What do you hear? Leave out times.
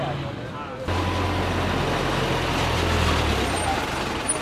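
Street noise with faint voices.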